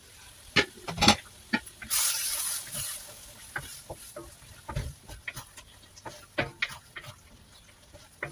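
Glass wok lid knocking and lifted off about half a second in, a short burst of sizzling, then a wooden spatula scraping and stirring potatoes in a thick tomato sauce in the wok, with many small irregular knocks against the pan.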